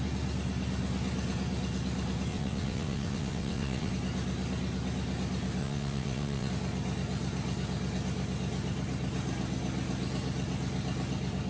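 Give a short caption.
Lincoln Mark VII's 5.0-litre small-block Ford V8 starting for the first time after years of sitting, on fresh fuel through a newly installed fuel pump.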